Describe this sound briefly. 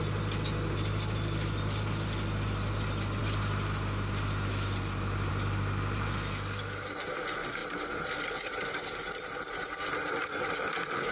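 IHC 844-S tractor's four-cylinder diesel engine running steadily while pulling a steel meadow harrow over grass.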